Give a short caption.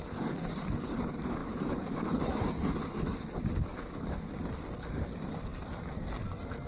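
Scott E-Genius e-mountain bike's plus-size tyres rolling over loose gravel, a steady crunching with frequent small clicks and rattles, and wind buffeting the microphone.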